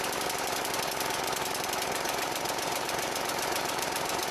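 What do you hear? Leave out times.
Briggs & Stratton Quantum 55 single-cylinder petrol engine running steadily on choke with a rapid, even firing pulse, just started. The new ignition module has cured its no-spark fault.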